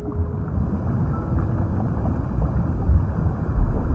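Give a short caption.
Muffled underwater water noise: a steady low rumble with fine crackle.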